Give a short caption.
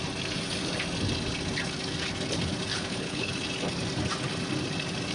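Steady rushing water noise with a faint steady motor hum from a fishing boat, broken by a few light clicks.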